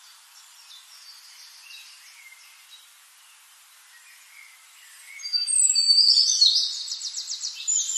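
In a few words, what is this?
bird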